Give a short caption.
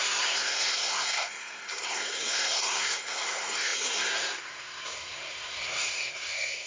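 Handheld angle grinder grinding the steel of a crescent blade cut from a disc plough, in repeated passes broken by short gaps where the disc leaves the metal.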